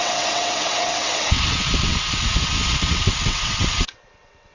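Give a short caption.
A WEN band saw running steadily as it cuts through a strip of 1-inch steel C-channel clamped in a vise.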